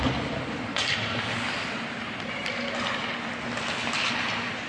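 Youth ice hockey play in an indoor rink: skates scraping the ice under a steady hubbub, with a sharp clack of stick on puck about a second in and a lighter one a little before the three-second mark.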